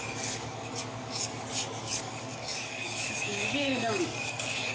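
A spoon stirring and scraping a melted butter and brown sugar mixture in a stainless steel saucepan, in irregular strokes, over a steady low hum.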